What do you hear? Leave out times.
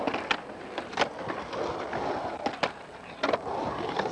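Skateboard wheels rolling and carving on the concrete walls of an empty pool, the rolling noise rising and falling in waves. There are a few sharp clicks from the board along the way.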